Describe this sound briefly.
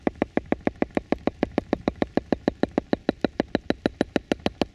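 An engine runs steadily.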